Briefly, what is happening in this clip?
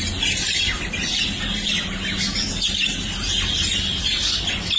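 Budgerigars chattering: many quick high chirps and squawks throughout, with a few louder calls standing out, over a low steady rumble.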